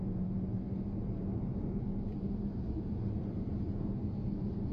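Car engine hum and road and wind rumble heard inside the cabin while driving at high speed; the engine note edges up slightly at first, then holds steady.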